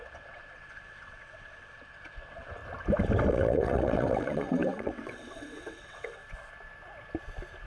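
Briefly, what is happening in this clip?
Scuba regulator exhaust bubbles heard underwater.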